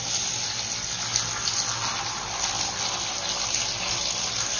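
Jalebi batter frying in a wide pan of hot ghee and oil: a steady sizzle with fine crackling as fresh batter is piped in.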